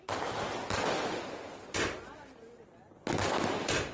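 Multi-shot fireworks cake (fireshot) firing in quick succession: five loud bangs in under four seconds, each followed by a fading hiss.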